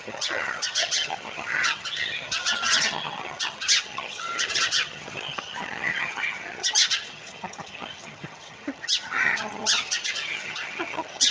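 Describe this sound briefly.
Chickens clucking and calling: an uneven run of short, sharp clucks with a few longer calls among them.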